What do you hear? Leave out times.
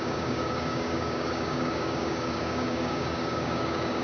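TIG welding arc on an aluminium Harley-Davidson Twin Cam cylinder head: a steady buzzing hiss over a fixed hum.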